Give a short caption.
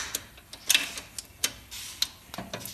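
Irregular metallic clicks, taps and clinks of hand work on a car's rear wheel hub: the new hub and bearing assembly being seated on the knuckle and its mounting bolts started.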